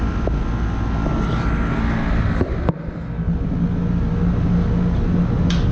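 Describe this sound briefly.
R410A air-conditioner condensing unit running: a steady low hum of the compressor and condenser fan.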